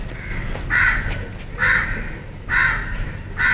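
A crow cawing four times, one short, harsh caw about every second.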